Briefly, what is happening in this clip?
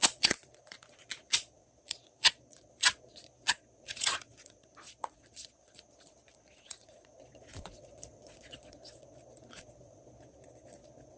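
Slime being squeezed and worked by hand, giving clusters of sharp clicking pops with quieter stretches between.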